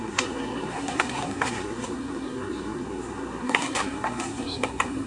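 Scattered light clicks and taps of plastic measuring spoons and a plastic spice-shaker lid as garlic powder is measured out, a small cluster of them about three and a half seconds in. A steady low hum runs underneath.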